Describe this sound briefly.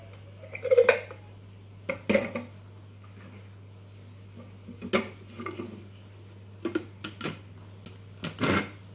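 Hard plastic parts of a Philips Avent SCF870 steamer-blender being fitted together: the blade unit set into the jar and the lid put on and locked. The result is a string of irregular plastic knocks, clacks and clicks.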